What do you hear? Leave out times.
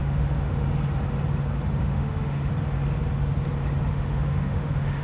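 Steady low hum of an idling engine.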